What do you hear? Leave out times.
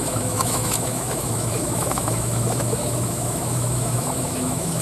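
Insects buzzing steadily at a high pitch over a low, wavering drone.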